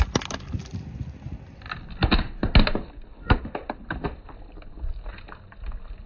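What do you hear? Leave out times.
Hollow plastic toy balls cracking and snapping under a slowly rolling car tyre. There are several sharp cracks.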